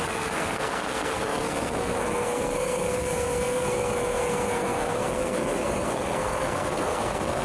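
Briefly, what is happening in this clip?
Long-range quadcopter's motors running with wind rush over the onboard camera's microphone. The motor tone wavers and steps slightly in pitch as the throttle changes.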